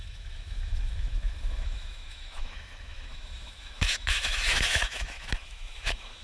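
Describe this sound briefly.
Sea waves sloshing and washing against shoreline rocks, over a steady low rumble.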